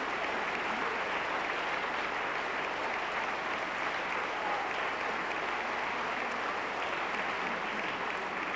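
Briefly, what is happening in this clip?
Audience applauding steadily in a concert hall.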